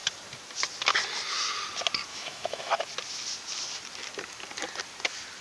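Handling noise: scattered light clicks and rustling at irregular intervals.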